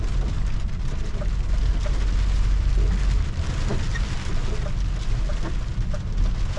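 Heavy hail pelting the truck, many small ticks over a dense hiss, with the lorry's engine and road rumble running low underneath.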